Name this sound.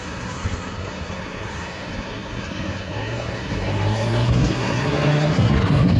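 car engine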